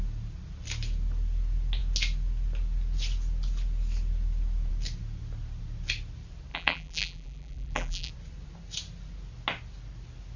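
Scattered sharp clicks and small pops as thick slime liquid is squeezed from a plastic piping bag into a tray of liquid, over a low steady rumble that eases off about halfway through. The clicks come thickest a little past halfway.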